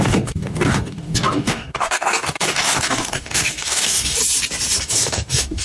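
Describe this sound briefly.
Close-up handling of packaging.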